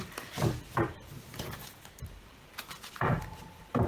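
Large tarot cards being handled on a table, with a few soft taps and knocks of the cards.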